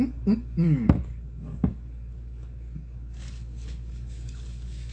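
A man making several short hummed 'mmm' sounds of enjoyment with his mouth closed and full of shrimp, the longest sliding down in pitch about a second in. After that only a steady low hum and a brief faint rustle.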